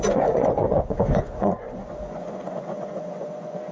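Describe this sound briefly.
A wrench knocking and clicking on the plastic oil filter housing cap of a 2.4L Ecotec engine as the cap is worked loose and unscrewed, with a couple of short squeaks.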